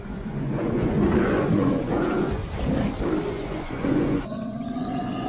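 Big cat growling in a string of rough, uneven snarls. Near the end the sound cuts to a long animal call held at a steady pitch.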